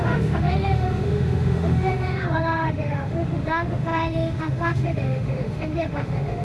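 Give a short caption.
A boy talking in Saraiki, with a steady low rumble beneath his voice.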